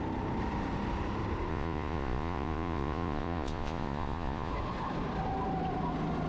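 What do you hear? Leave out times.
Racing kart engine running hard at speed.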